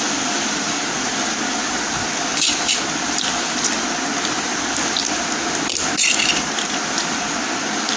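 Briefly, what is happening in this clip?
Child eating instant noodles with a fork: wet chewing and slurping mouth sounds, with a few short sharp clicks, over a steady background hiss.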